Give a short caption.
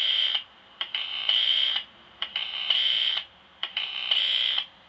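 A Dell LCD monitor's power supply and backlight inverter board, heard as a high electrical buzz through an inductive pickup coil and small amplifier.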